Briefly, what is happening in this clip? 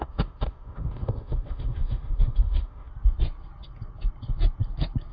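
A cat licking and lapping churu paste close up.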